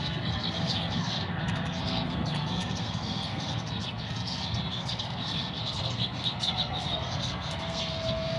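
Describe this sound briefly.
Many small birds chirping and twittering together in a dense, continuous chorus, over a steady low hum.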